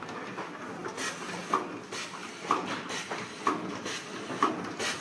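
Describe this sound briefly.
Automatic tube cartoning machine running.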